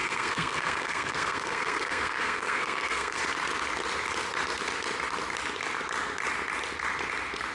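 Audience applauding, many hands clapping, then dying away over the last second or two.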